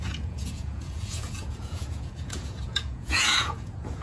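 Low steady hum with a few faint handling clicks and one brief rubbing swish a little past three seconds in.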